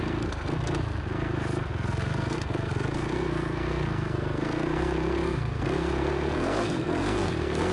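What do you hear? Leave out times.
Enduro motorcycle engine running at fairly steady revs, recorded close up from the moving bike, with a couple of brief dips and scattered knocks and rattles from the rough ride.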